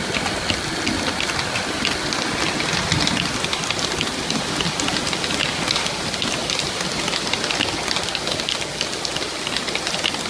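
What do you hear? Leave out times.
H0-scale model freight train rolling past.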